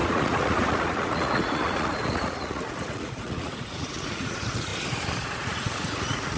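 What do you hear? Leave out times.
Motorcycle riding along a road: steady engine and road noise with air rushing past.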